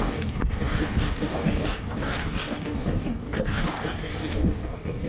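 A fishing boat's engine runs steadily under wind buffeting the microphone. There is a sharp knock just under half a second in and a few lighter knocks after it.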